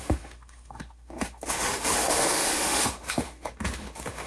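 Heavily taped cardboard shipping box being pulled open by hand: tape and cardboard tearing and scraping for a second or two in the middle, with a few knocks of the box before and after.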